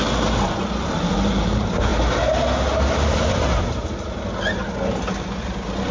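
A 4WD's engine running at low revs as the vehicle crawls slowly over a rocky dirt track, with a few faint knocks from the tyres and body on the rocks. The engine note eases off a little about two-thirds in and picks up again near the end.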